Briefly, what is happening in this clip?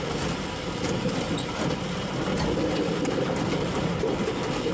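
Bale elevator running steadily: the continuous mechanical rattle and hum of its drive and chain conveyor, with occasional short knocks.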